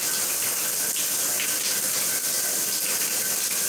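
Shower water spraying steadily onto a tiled bathroom floor and a pair of young parakeets, a steady hiss broken by a few short sharp spatters.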